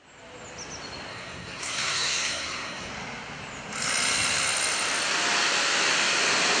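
Steady background din of a building site under construction, a noise of machinery and work with no clear rhythm. It gets louder in steps, about one and a half seconds in and again about three and a half seconds in.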